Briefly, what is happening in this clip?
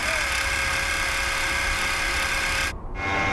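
Whirring of small electric motors, like a robot's servos.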